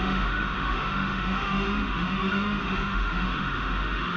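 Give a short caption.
Snowmobile engine heard from on board, its pitch rising and falling again and again as the throttle is worked.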